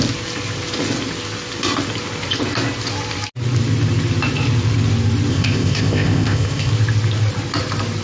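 Bakwan vegetable fritters sizzling in hot oil in a wok, with a metal spatula scraping and tapping against the wok as they are turned. The sound drops out for an instant a little over three seconds in; after that a low steady hum sits under the sizzle.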